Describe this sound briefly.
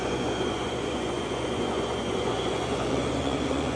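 Ninja countertop blender running on medium speed, its motor whirring steadily as it blends soaked sea moss and water toward a gel.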